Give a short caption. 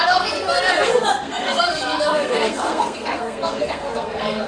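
A group of people, mostly women, talking and laughing over one another in overlapping chatter that echoes slightly in the room.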